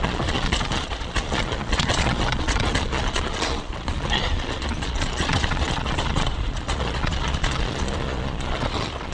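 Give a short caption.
Mountain bike descending a leaf-covered dirt trail: tyres rolling over dirt and dry leaves, with the bike clattering and rattling over bumps and wind rumbling on the microphone.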